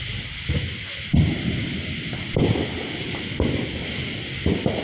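Firecrackers going off: about five sharp pops at uneven intervals, the loudest about halfway through, over a steady hiss.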